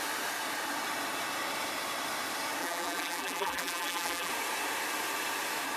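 Steady loud hiss of oxygen gas escaping from the valve and frosted pipework of a liquid oxygen storage tank.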